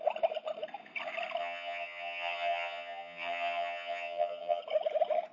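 Hello Kitty toy electric kettle making its bubbling boiling sound, a steady rapid bubbling that cuts off suddenly near the end.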